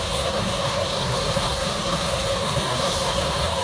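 Kubota rice combine harvester's diesel engine running steadily under load while it cuts ripe rice, a constant rumble with a steady whine over it.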